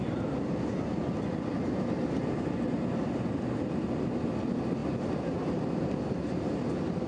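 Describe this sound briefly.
Steady cabin noise inside an Airbus A320-214 climbing out, heard from a window seat over the wing: the rush of airflow and the hum of its CFM56-5B engines, with a faint steady tone.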